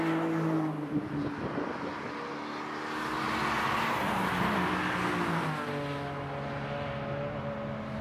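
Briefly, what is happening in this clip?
BMW cars driving past at speed on a race track, engine pitch rising under acceleration and dropping back. The loudest pass.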